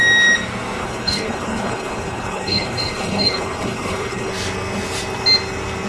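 SAM4S SPS-2000 touch-screen cash register beeping as its screen keys are pressed: one steady beep of about a second near the start, then about five short, higher key beeps.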